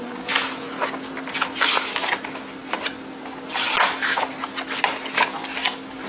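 Irregular small clicks and rustles over a steady low hum, with one sharper, louder click about three and a half seconds in.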